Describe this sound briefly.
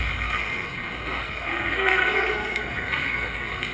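Echoing hall ambience with faint, distant voices of volleyball players.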